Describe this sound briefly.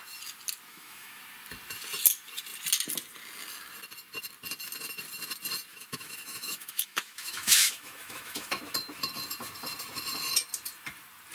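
Scattered clinks of tools being handled.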